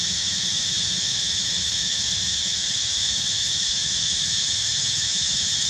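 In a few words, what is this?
insects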